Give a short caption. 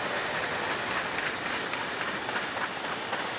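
A long string of empty coal hopper cars rolling past up a grade. The wheels give a steady rumble with a clickety-clack over the rail joints.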